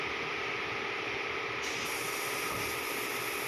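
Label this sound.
machinery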